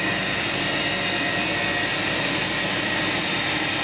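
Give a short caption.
Electric stone-cutting bridge saw with a water-cooled circular blade running steadily.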